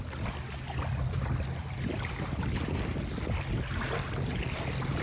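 Gusty wind buffeting the microphone, with small waves washing on the sand.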